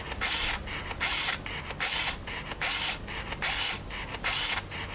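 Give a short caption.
Olympus IZM300 compact film camera firing in continuous shooting mode.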